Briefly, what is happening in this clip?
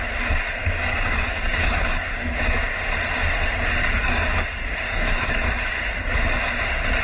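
Dog sled runners hissing and scraping over snow as a dog team pulls the sled, with wind rumbling on the camera microphone and a few sharp knocks from bumps in the trail.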